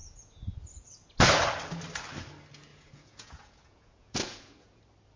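Two loud bangs about three seconds apart as a car airbag's inflator fires inside a microwave oven and blows it apart; the first bang is the louder, with a long decaying tail and a few smaller clatters of debris after it.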